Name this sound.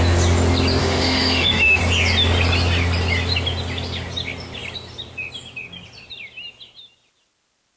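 background music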